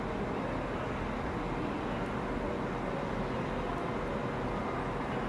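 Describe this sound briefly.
A train running steadily at a station: a continuous, even rumble with faint steady hums.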